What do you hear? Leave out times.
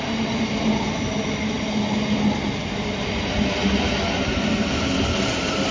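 South Western Railway electric multiple unit rolling past close by along the platform, with wheel-on-rail rumble and clatter and a steady electric whine.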